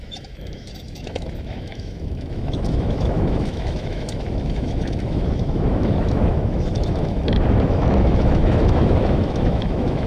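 Mountain bike descending a loose gravel and rock trail: tyres crunching over stones and the bike rattling, under heavy wind rush on the bike-mounted camera's microphone. The noise swells about two and a half seconds in as the bike gathers speed and stays loud.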